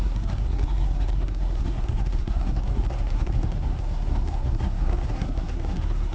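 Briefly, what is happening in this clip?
Four-cylinder 4BT Cummins turbo diesel in a 1971 Dodge pickup, heard from inside the cab while driving.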